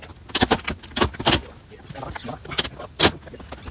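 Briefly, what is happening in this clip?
Sharp knocks and clacks on the wooden outhouse door and its hardware as it is fitted.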